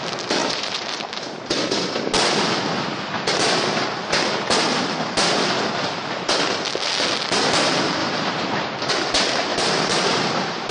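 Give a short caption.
Aerial fireworks bursting overhead: many sharp bangs in quick succession, some in rapid clusters, over a steady hiss.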